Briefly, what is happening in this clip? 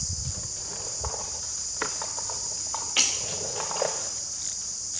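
Steady, high insect chirring throughout.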